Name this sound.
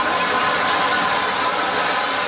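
steam locomotive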